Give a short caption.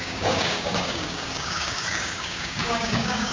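Radio-controlled off-road buggies running on a dirt track: a steady high motor and tyre noise, broken by a few sharp knocks.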